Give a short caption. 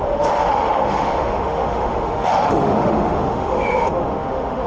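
Ice hockey play close to the net: skate blades scraping and carving on the ice over a steady rink rumble.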